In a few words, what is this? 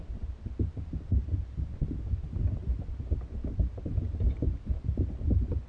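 underwater camera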